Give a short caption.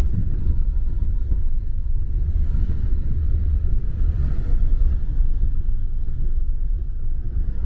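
Steady low rumble of a double-decker city bus on the move, heard from on board: engine and road noise with no breaks.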